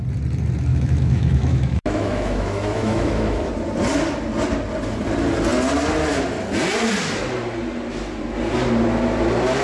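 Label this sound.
race car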